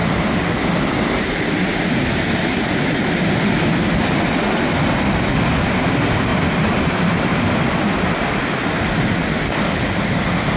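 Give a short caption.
Ocean surf washing onto a sandy beach, a steady rushing noise, with wind buffeting the microphone in uneven low rumbles.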